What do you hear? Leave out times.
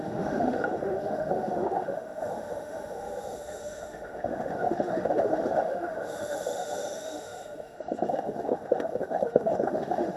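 Scuba diver breathing through a regulator underwater.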